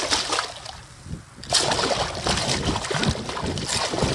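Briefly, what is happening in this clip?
A hooked pike thrashing and splashing at the surface close to the bank while it is being played in: repeated bursts of splashing.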